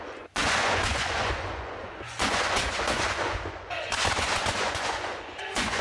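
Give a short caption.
Black-powder gunfire: about a dozen sharp shots in ragged clusters, some close together, each trailing off in a long echo.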